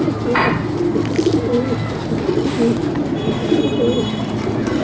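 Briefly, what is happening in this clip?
Domestic pigeons cooing, overlapping low calls.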